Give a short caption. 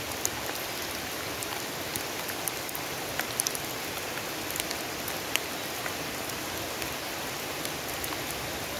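Steady rain falling, with occasional sharp ticks of drops striking close by.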